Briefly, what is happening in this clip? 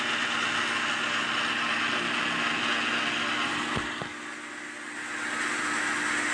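Bosch kitchen machine's blender motor running steadily at speed, its blade churning milk and Oreo cookies in the jug.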